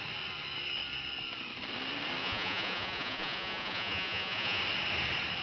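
Dirt bike engine running as the bike rides along a forest track, heard through heavy wind rush on the helmet-mounted microphone, the engine note changing pitch about one and a half seconds in.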